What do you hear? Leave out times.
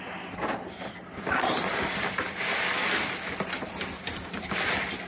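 A dog whimpering briefly over soft rustling and light clicks of handling.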